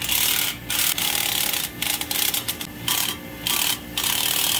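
Cordless impact driver with a socket on a long extension, hammering in a series of bursts with brief pauses, backing out the bolts that hold the suction service valve on a Trane screw compressor.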